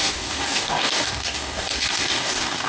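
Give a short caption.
A cardboard toy box and its paper and plastic packing being torn open and crinkled.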